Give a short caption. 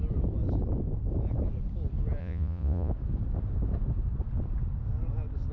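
Steady wind rushing and buffeting over an open-air microphone.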